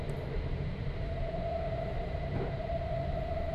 高雄市前金區, Taiwan - Orange Line (KMRT)
Kaohsiung Mass Rapid Transit, from Yanchengpu station to Formosa Boulevard station